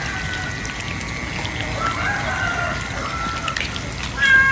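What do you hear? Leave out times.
Cats meowing while crowding together to feed: several meows.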